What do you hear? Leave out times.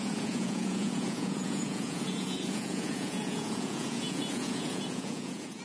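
Many small motorcycle and scooter engines running together as a crowd of motorbikes rides across a railway level crossing: a dense, steady traffic noise.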